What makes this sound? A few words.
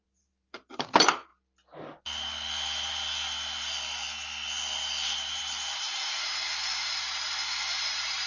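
rotary tool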